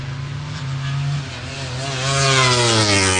Donington Park Circuit, Derby, United Kingdom - British Motorcycle Grand Prix 2005 ... moto grandprix ...
British Motorcycle Grand Prix 2005 ... free practice one ... part one ... the era of the 990cc bikes ... single point stereo mic to minidisk ...
22 August 2005